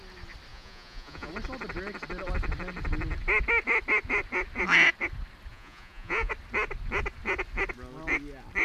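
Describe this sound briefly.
A large flock of ducks and geese calling overhead in a dense, rapid chorus.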